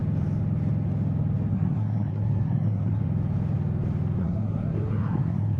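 Motorcycle engine running steadily at cruising speed, with wind noise over it, picked up by a helmet-mounted microphone.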